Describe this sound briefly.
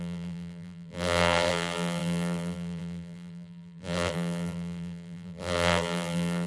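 Yamaha Tenere 700's 689 cc parallel-twin engine revved in short, sharp throttle blips at standstill through a Dominator HP1 aftermarket exhaust. Each blip rises quickly in pitch and falls back toward idle.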